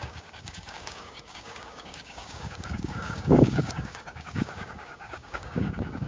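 Dog panting close by, in uneven breaths, with one louder breath about three seconds in.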